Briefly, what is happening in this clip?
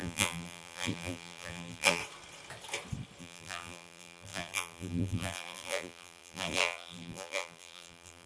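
Bicycle drivetrain turning on a workstand: LTWOO RX rear derailleur, chain and Sunshine 11-32 cassette. It gives a run of light, irregular clicks and ticks while the rear derailleur is being adjusted.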